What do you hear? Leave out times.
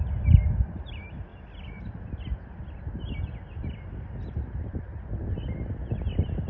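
Birds calling over and over in short chirps, over a low rumble of wind on the microphone that swells in gusts.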